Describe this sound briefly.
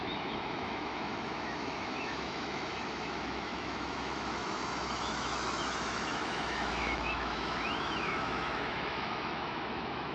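A steady rushing noise with short bird chirps over it.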